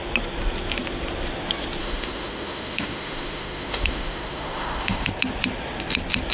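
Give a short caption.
Knife chopping shallots on a wooden log: sharp taps in quick runs of several, with pauses between. A steady high buzz of insects runs underneath.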